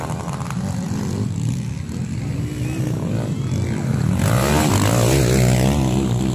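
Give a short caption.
Motocross dirt bike engines running and revving on a dirt track.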